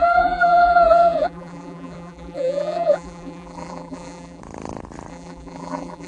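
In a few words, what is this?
kitten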